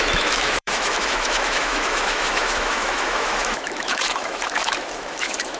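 Shallow river flowing steadily over stones, with small splashes and drips of hands being rinsed in the water. The flow is quieter after about four seconds, where a few separate drips and splashes stand out.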